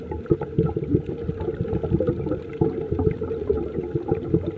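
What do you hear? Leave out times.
Muffled underwater noise picked up by a camera in a waterproof housing: a dense, uneven rumble of moving water with faint crackling, swelling and easing at times.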